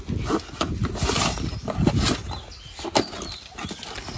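Cardboard shipping box being cut open with a key and its flaps pulled back: irregular scrapes, knocks and rustles of cardboard and packing tape, with a sharp click about three seconds in.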